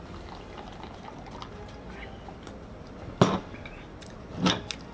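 Drinking from a plastic bottle with faint gulping and liquid sounds, then the bottle is set down on a table with one sharp knock about three and a half seconds in. About a second later comes a short, loud vocal burst from the drinker.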